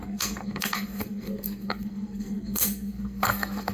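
Plastic blister card of a diecast toy car being handled and opened with a blade: sharp clicks and crackles of stiff plastic and card, the loudest about two and a half seconds in. A steady low hum runs underneath.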